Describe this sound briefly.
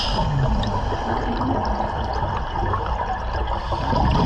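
Scuba breathing heard underwater.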